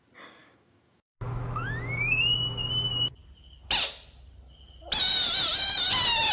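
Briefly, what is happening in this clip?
Frogs calling.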